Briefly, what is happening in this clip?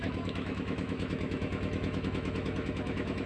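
A boat's engine running steadily under way, with a fast, even pulse.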